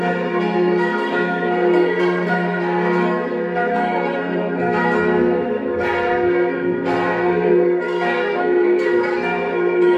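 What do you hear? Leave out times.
Church bells, tuned C, B-flat, A-flat and F, ringing together in a continuous overlapping peal, strike after strike with no pause.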